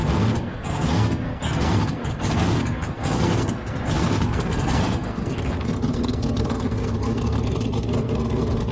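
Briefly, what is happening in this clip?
Supercharged, fuel-injected 427 Chevy big-block V8 in a V-drive race boat, running at low speed.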